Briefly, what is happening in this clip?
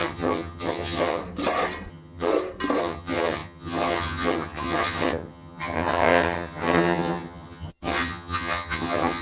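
Hot oil sizzling in an aluminium pot.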